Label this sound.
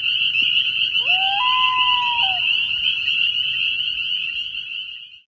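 frog chorus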